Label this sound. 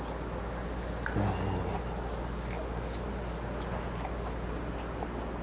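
cough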